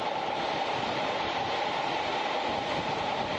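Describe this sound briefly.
Class 52 'Western' diesel-hydraulic locomotive D1015 hauling its train at speed, its twin Maybach engines working hard together with steady wheel-on-rail clatter from the carriages, heard through an open carriage window.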